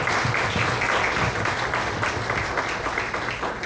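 Audience applauding, a dense run of many hands clapping that dies down near the end.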